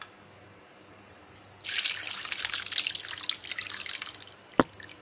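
Curdled milk, chhena curds and whey, poured from a steel pan into a cotton cloth over a container, splashing for about two and a half seconds from about one and a half seconds in: the whey straining off from the curds. A single sharp knock near the end.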